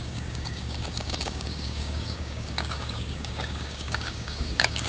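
Live catfish flapping and shifting in a steel basin as hands grab one, giving scattered wet slaps and knocks against the metal, louder and closer together near the end.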